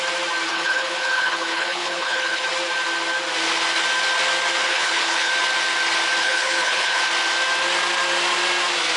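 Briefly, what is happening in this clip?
Angle grinder with a plastic paint-removal fleece disc running steadily, stripping paint off motorcycle fork legs: a steady motor whine under a hiss that swells each time the disc is pressed against the metal.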